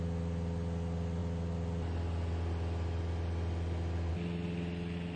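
Cessna 172 Skyhawk's piston engine and propeller droning steadily in cruise, heard inside the cabin. The drone's tone changes abruptly about halfway through and again near the end.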